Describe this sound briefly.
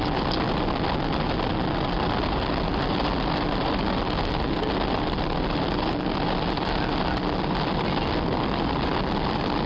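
MBTA Red Line subway train running at speed through a tunnel, heard from inside the car: a loud, steady din of steel wheels on the rails and the car's running gear, with no breaks.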